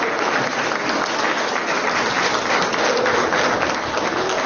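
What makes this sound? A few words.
applause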